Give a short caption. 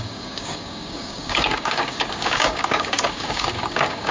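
Small irregular metal clicks and taps of fingers and a screwdriver handling screws and the metal motor bracket inside a cassette deck's chassis, in bunches with pauses between.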